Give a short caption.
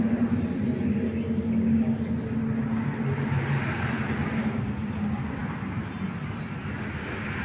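A steady low motor hum.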